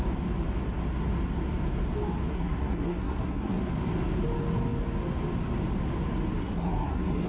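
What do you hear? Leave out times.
Car driving at highway speed, heard from inside the cabin: a steady, low rumble of road and engine noise.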